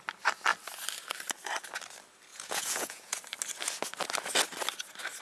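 Handling noise from a camera being moved about and fitted upside down to a mount: irregular clicks, light knocks and rustling as the body rubs and taps near the microphone.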